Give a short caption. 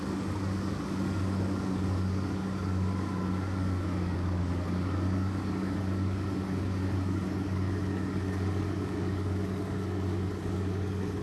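Kubota DC-60 combine harvester's V2403 four-cylinder diesel engine running steadily under load as the machine cuts and threshes rice.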